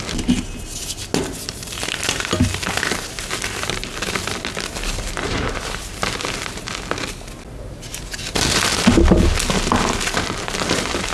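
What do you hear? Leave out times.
Dyed gym chalk being crushed and crumbled: dry crackling and crunching with scattered sharp snaps.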